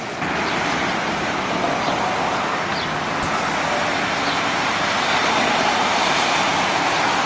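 Steady road traffic noise as cars pass along a street, growing slightly louder toward the end.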